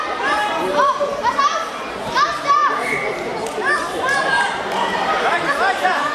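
Many high-pitched voices, children's among them, shouting and calling out over one another in a large sports hall.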